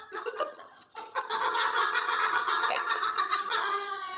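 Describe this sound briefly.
Pet cockatoo mimicking human laughter: high-pitched giggling in short bursts.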